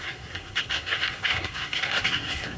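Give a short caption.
Wooden matches rattling and scraping as a matchbox is opened and a match taken out.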